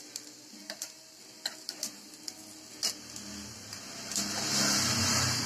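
Breaded cutlets shallow-frying in oil in a nonstick pan, with scattered crackles and pops. A louder rush of noise swells about four seconds in and fades near the end.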